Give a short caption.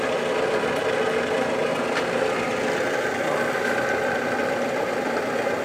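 Tree vertical knee mill running, a steady mechanical hum from its motor and head with a faint steady whine in it.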